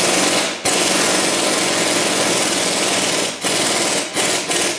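Impact wrench driving in the 21 mm lower bolt of a new rear shock: a long run with a brief break just under a second in, then several short trigger bursts near the end as the bolt snugs tight.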